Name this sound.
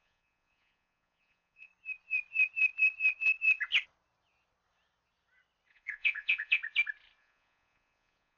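bird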